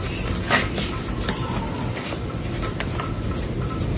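Shoelaces of a trail-running shoe being pulled and tied into a knot: faint rustling and scratching of the laces, with a light click about three-quarters of a second in.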